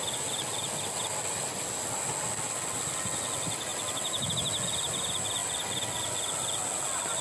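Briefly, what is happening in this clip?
Insects calling: a steady high trill.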